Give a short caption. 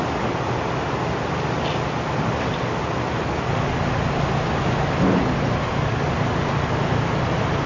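Steel chain links and slats of a new feed-wagon unloader chain clinking and clanking as the chain is fed and threaded onto the unloader.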